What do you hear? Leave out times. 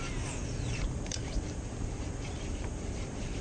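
A topwater frog being worked across the water from a kayak.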